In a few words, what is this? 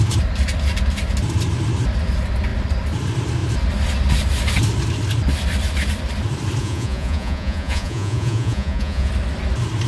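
machine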